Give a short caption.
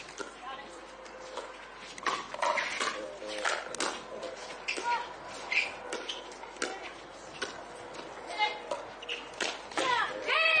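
Pickleball paddles striking the plastic ball over and over in a long rally at the net.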